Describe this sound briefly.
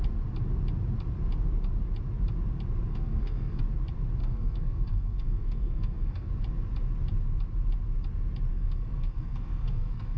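Steady road and engine rumble inside a moving car's cabin.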